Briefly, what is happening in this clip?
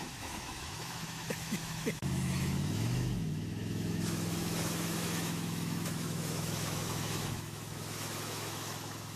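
Jetboat with a Berkeley jet pump running at speed close by.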